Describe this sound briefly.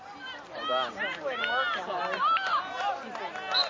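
Several people's voices calling out and talking over one another, some high-pitched, with no single speaker standing out.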